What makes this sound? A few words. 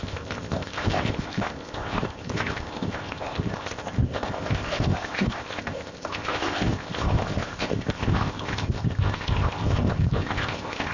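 boat hull water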